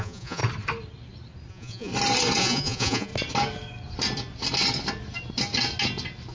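Floor jack and steel jack stand being worked: a few light clicks from the jack being pumped, then about a second of dense metallic rattling with a ringing note, and several sharp metal clinks and clanks as the stand is raised and set under the car.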